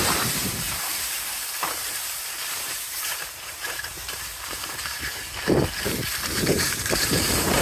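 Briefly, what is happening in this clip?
Skis running downhill over hard-packed groomed snow.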